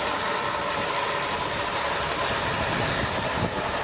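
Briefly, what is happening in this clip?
Vintage Cat D8 crawler dozer's diesel engine running steadily while pushing dirt, its low drone shifting a few times.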